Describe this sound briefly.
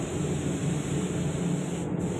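Steady rushing air noise of a gravity-feed paint spray gun running on compressed air, broken by a couple of sudden short breaks.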